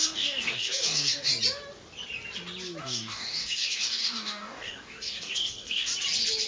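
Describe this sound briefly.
A flock of budgerigars chattering.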